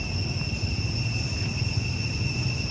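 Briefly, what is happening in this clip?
Insects droning steadily, one unbroken high-pitched whine, over a low outdoor rumble.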